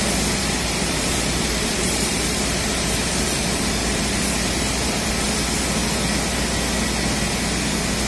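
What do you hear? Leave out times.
Excavator's diesel engine running steadily, with a low, even hum.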